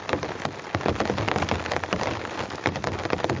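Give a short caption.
Steady rain pattering down, with many close raindrop ticks.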